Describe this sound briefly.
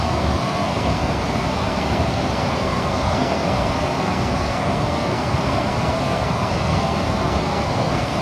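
SMRT CT251 metro train running between stations, heard inside the passenger cabin: a steady, dense rumble of wheels on rail and traction motors.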